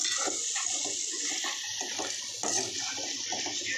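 Masala-coated chicken pieces sizzling in hot oil in a metal pan on a low flame, a steady frying hiss, with the spatula scraping against the pan as they are stirred.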